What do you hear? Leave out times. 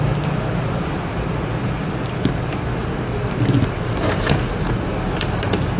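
Steady low background hum.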